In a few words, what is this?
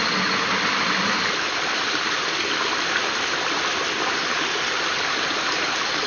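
stream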